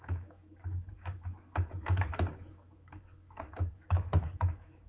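Computer keyboard being typed on: clusters of key clicks with short pauses between them.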